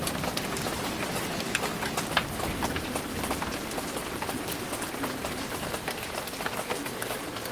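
Steady rain falling: a constant hiss with many sharp drop ticks hitting nearby surfaces.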